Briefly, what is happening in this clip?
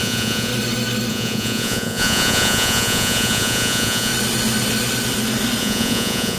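Bandsaw running.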